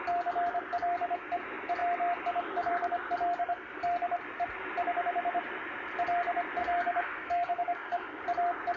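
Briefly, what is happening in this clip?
Morse code (CW) on a shortwave receiver: a single steady tone keyed on and off in rapid dots and dashes, half-buried in a continuous wash of static and hiss. The code spells out English plain-language text.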